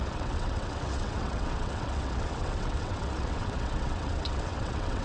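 Truck engine idling, a steady low rumble heard inside the cab. A single faint click comes about four seconds in.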